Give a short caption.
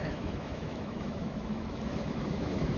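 Steady background noise of a busy airport terminal hall.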